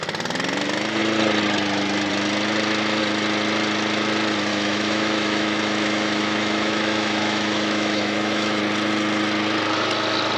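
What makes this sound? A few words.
lawn mower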